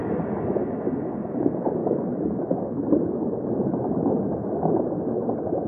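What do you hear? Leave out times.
Muffled water gurgling and bubbling, a dense flickering texture with little treble.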